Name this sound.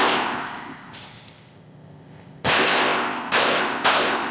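pistol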